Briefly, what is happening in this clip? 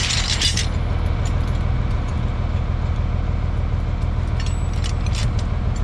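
Metal clinks and scrapes of wrenches on a 9/16 bolt and the steel links of a chain harrow while a broken link is refastened, over the steady low drone of an idling tractor engine.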